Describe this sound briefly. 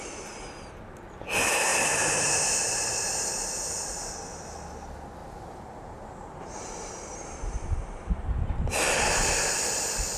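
A woman's deep core-activation breathing.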